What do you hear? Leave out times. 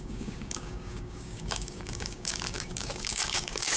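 Foil wrappers of Donruss basketball trading-card packs crinkling and being torn open by hand, in irregular bursts.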